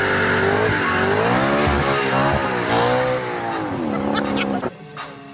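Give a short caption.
A car engine revving hard, its pitch rising and falling several times in quick succession.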